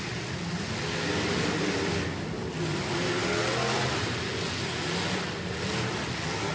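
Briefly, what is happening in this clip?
Several stock demolition derby cars' engines running and revving hard together, their pitch rising and falling as the cars push against each other in the pile-up.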